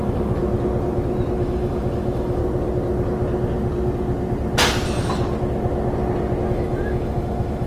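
Diesel locomotive idling with a steady rumble and a constant hum. About five seconds in comes one short, sharp blast of released air that quickly dies away.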